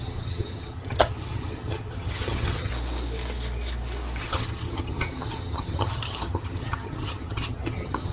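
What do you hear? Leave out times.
A person chewing a crunchy hard-shell taco with the mouth, with many small crunches and clicks scattered throughout.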